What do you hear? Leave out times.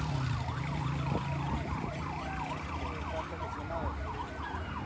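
Emergency vehicle siren wailing, its pitch slowly rising and falling over and over, over the steady noise of motorbikes and traffic.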